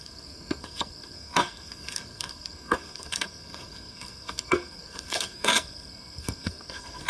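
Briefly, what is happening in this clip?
A wooden mallet strikes the back of a machete blade to chop a slot into a green bamboo pole.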